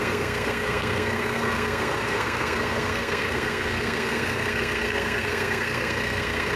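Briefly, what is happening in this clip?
An engine running steadily, a constant hum with a held tone.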